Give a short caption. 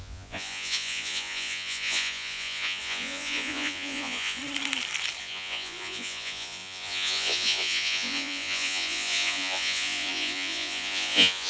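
Sausage-bacon and eggs frying in a small pan on campfire embers.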